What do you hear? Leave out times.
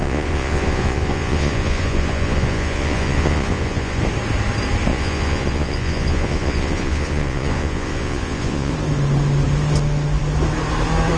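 Race car engine heard from inside its stripped, roll-caged cabin, climbing in pitch as it accelerates and dropping back at each gear change, over steady road and wind noise.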